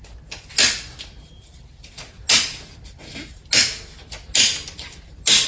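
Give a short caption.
Circuit breakers being switched on one after another.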